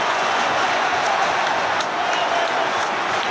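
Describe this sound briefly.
Large stadium crowd cheering and applauding a home goal in one steady, unbroken wall of noise.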